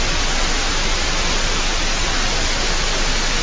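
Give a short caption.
Loud, steady static hiss.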